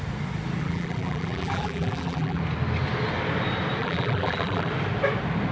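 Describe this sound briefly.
Steady low mechanical rumble, with a few faint light clicks of a hand tool on metal.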